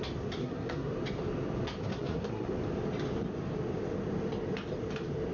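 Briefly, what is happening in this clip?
Metal ladle scraping and knocking against a steel wok while stir-frying pad thai noodles, a quick, irregular run of clanks over a steady hum.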